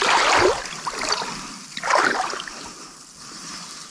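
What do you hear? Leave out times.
Splashing in shallow seawater as a hand fish spear is jabbed into it.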